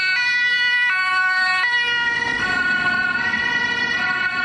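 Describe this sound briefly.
German two-tone emergency-vehicle siren (Martinshorn) sounding, switching back and forth between a high and a low tone.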